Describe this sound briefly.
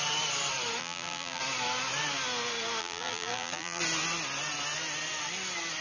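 Air-powered right-angle die grinder with a surface-conditioning disc running against a cast-iron exhaust manifold, scrubbing old gasket material off the flange.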